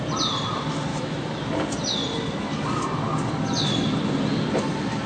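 A bird calling over and over: a short high whistle that falls in pitch, about every one and a half seconds, over a steady low rumble.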